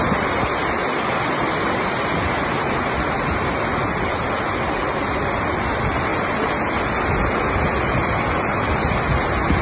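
Torrential storm rain pouring down in a loud, steady rush, water streaming off a covered taxi-rank roof onto parked cars. A brief knock near the end.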